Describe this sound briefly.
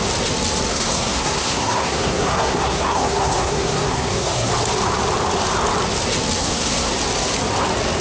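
Dry autumn leaves rustling.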